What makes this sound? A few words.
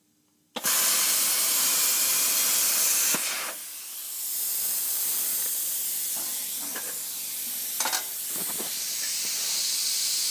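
plasma cutter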